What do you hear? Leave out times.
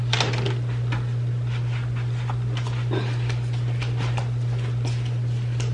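A steady low hum with scattered faint clicks and taps from a tall standing mirror being picked up, handled and carried across the room.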